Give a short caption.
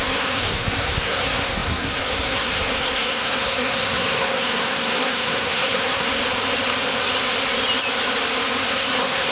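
A captured swarm of honeybees buzzing in a dense, steady hum as the mass of bees walks into a new hive's entrance.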